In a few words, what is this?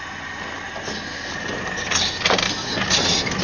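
steam train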